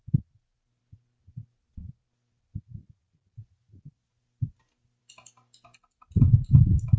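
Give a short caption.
Typing on a computer keyboard: scattered dull keystroke thumps.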